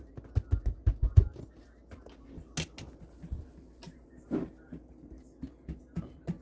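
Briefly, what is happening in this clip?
Hands working bread dough on a kitchen counter and onto a metal baking tray: scattered soft knocks and clicks.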